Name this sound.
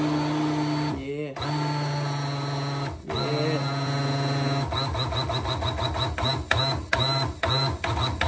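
blender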